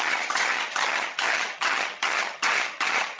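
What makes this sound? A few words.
applause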